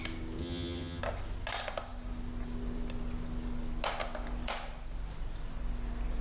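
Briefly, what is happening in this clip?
Red-and-blue counting rods clicking and knocking against a wooden peg board and against each other as they are picked up and set into its holes: a scattering of sharp clicks in small clusters.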